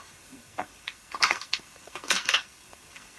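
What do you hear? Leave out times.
A kitten climbing a fabric curtain.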